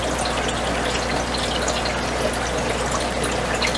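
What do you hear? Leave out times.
Water trickling and dripping steadily in the aquarium, a continuous splash with many small droplet ticks, over a low steady hum.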